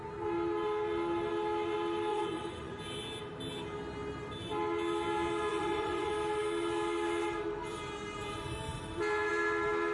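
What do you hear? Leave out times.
Tour-coach horns sounded in long, sustained blasts in protest, several horns at once, sounding as a chord.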